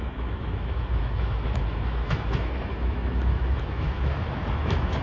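Passenger train pulling out of the station and approaching, heard as a steady low rumble of locomotive and wheels. Faint clicks come in pairs about two seconds in and again near the end.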